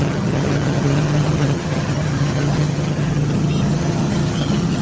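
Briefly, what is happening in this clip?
Many motorcycle and auto-rickshaw engines in dense, slow city traffic, running steadily as the crowd idles and creeps forward.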